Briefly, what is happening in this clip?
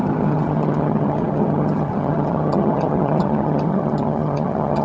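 Car driving on a snow-covered street, heard from inside the cabin.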